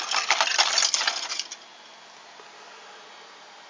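Hard plastic model-kit parts trees clattering and clicking against each other as they are handled, a quick run of light clicks that stops about two seconds in.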